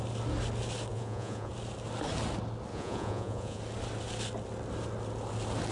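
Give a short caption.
Steady low hum of a small fishing boat's motor.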